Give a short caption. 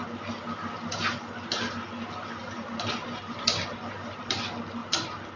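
Metal fork scraping and clinking against a stainless steel wok as beef and bitter gourd are stir-fried: about ten short, irregular clicks over a faint steady background.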